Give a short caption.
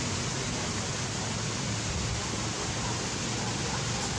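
Steady, even hiss of noise with no distinct sounds standing out in it.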